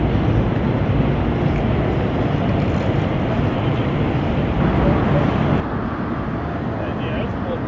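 Busy city street ambience: a steady wash of traffic with indistinct voices of passers-by. It drops noticeably in level about five and a half seconds in.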